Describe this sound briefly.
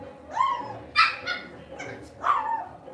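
Lhasa Apso puppies yipping in play.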